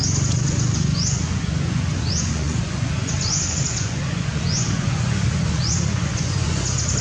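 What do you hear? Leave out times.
Outdoor forest ambience.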